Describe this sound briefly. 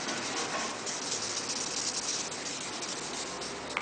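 A large black marker scribbling fast on paper.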